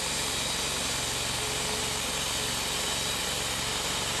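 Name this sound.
sawmill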